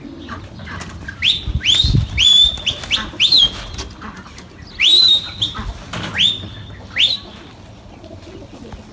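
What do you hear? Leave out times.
Domestic pigeons flapping their wings as they take off, with cooing.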